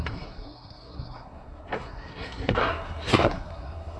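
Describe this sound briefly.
Metal compartment doors on a pickup's utility service body being opened and shut, with sharp latch clacks and knocks.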